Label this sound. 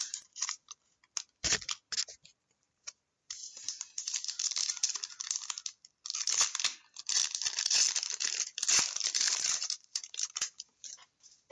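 plastic wrapper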